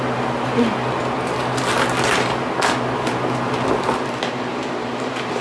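A stiff vinyl mini skirt being pulled and handled to test its stretch, with scattered crinkles and a few sharp clicks. A steady low hum runs underneath.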